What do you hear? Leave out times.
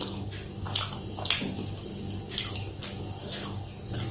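Close-miked hand-eating sounds.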